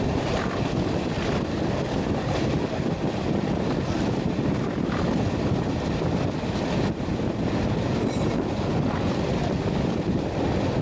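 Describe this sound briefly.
Class 37 diesel locomotive 37405, with its English Electric 12CSVT engine, hauling a train at speed, heard from an open coach window behind it as a steady, loud, deep rumble mixed with wheel-on-rail noise and wind buffeting the microphone.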